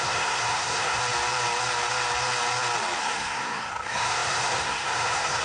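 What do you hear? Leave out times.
Small 3D-printed Roots blower driven by a 550 brushed drill motor, running on a flow test.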